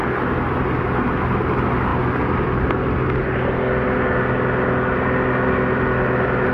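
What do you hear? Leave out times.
Emergency vehicle's engine running steadily with a constant drone under a loud rushing noise as it drives through floodwater.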